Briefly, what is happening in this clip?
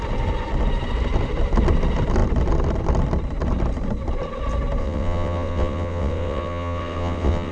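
Onboard sound of a Losi 22S SCT radio-controlled short course truck driving over a concrete path: a steady rumble of tyres and drivetrain, with a faint electric-motor whine that drifts up and down in pitch as the throttle changes.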